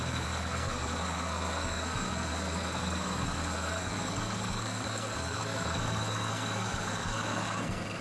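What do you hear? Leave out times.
Drill press running steadily with a high whine as its wide cutter bores a large hole through a pine board, throwing off shavings.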